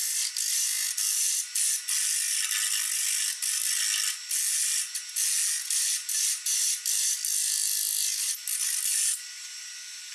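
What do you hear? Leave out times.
Hand-held turning tool cutting a wooden bowl blank spinning on a wood lathe: a steady hiss of shavings coming off, broken by many short ticks and breaks in the cut.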